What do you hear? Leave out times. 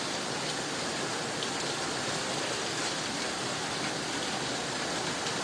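Fast-flowing floodwater rushing down a street together with heavy typhoon rain: a steady, unbroken rush of water.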